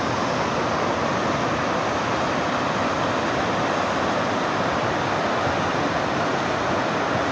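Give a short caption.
A flood-swollen river of muddy water rushing steadily under and around a small concrete bridge after heavy rain.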